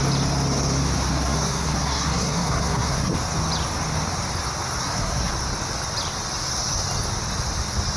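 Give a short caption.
Steady insect chirring over the trickle of a small rock fountain's water spilling down its tiers.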